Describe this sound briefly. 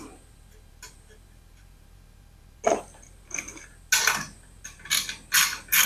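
Sharp metal clicks and clinks as a bolt holding a sheet-steel tank-mount piece to a motorcycle frame backbone is done up by hand: two single clicks early on.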